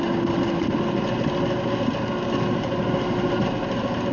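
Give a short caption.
Erkunt Nimet 70e tractor engine running steadily under load, heard from inside the cab, a constant drone over a rough rattle.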